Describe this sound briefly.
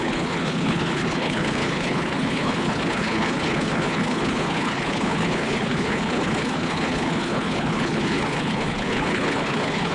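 Edco concrete floor grinders running, their rotating discs grinding a concrete slab. The first machine gives a steady, hissy grinding sound.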